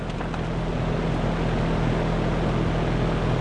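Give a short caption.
2013 Trane XB13 3-ton, 3-phase heat pump outdoor unit running in heat mode: the condenser fan and compressor give a steady hum over rushing air.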